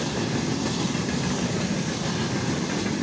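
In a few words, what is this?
freight train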